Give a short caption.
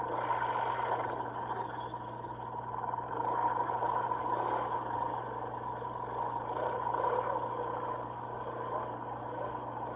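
A 150cc go-kart engine running continuously, its level swelling and easing a few times.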